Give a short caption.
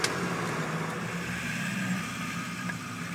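Suzuki Samurai's four-cylinder engine running under load on the trail, its pitch rising and falling with the throttle.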